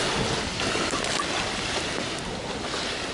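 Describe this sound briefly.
Large banana leaves rustling and crinkling in swells as a leaf-wrapped parcel is handled and tied round with twine, with a few sharp crackles standing out.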